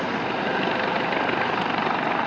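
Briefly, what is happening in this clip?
US Coast Guard MH-65 Dolphin helicopter flying low: steady rotor and turbine noise from its twin turboshaft engines and Fenestron ducted tail rotor. It swells and eases several times as the helicopter moves about.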